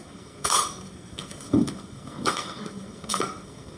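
Plastic Stampin' Pad ink pad cases being flipped open and set down on a tabletop: four short sharp clicks and taps, the first the loudest.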